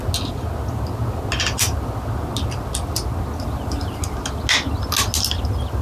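Lee Precision hand press being handled and worked: a few sharp, separate metal clicks and clacks of its parts, the loudest two a little past the middle, over a faint low rumble.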